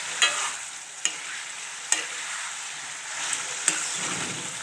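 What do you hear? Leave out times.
A metal ladle scraping and clinking against a metal kadai as it stirs a frying curry, with a steady sizzle and several sharp clinks.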